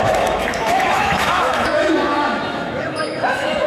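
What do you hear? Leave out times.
Basketball game sounds echoing in a gymnasium: a ball bouncing on the hardwood court amid the general noise of play.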